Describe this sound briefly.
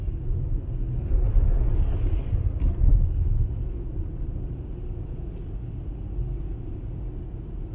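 Inside a moving car's cabin.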